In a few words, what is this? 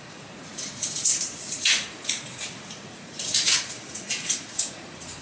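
handling noise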